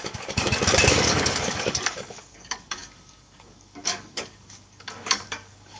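Snapper riding mower's engine catching and running loudly for about two seconds, then dying away; it had been started while left in fifth gear instead of neutral. A few scattered clunks and knocks follow.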